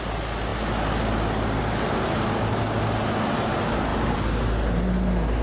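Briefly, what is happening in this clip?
Carrier central air-conditioner outdoor condensing unit running.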